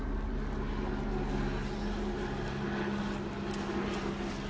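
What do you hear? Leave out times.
A motor vehicle engine idling steadily, a constant low hum.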